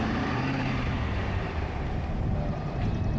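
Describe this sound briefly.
Road traffic: a full-size pickup truck drives past, its engine note sweeping up and back down as it goes by, with a brief knock just before.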